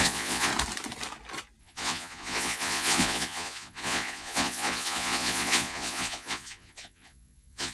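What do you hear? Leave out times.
White plastic poly mailer bags crinkling and rustling as they are opened and handled, in an irregular run of crackles.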